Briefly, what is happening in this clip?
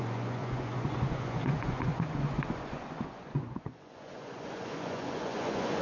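Whitewater rushing as a canoe runs river rapids.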